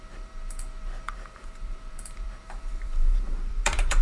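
Computer mouse clicking a few times, with a louder double click near the end, over a faint steady electrical hum.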